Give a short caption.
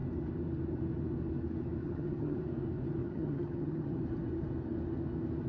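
Boeing 737 in flight, heard from inside the cabin during the climb: a loud, steady rumble of jet engines and airflow with a constant low hum over it.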